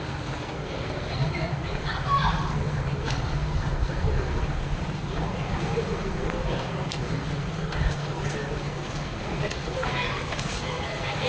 Soundscapes > Urban
20251024 EscolaPauVila Humans Voices Energetic
Urban Ambience Recording in collab with EMAV Audiovisual School, Barcelona, November 2026. Using a Zoom H-1 Recorder.
Energetic, Humans, Voices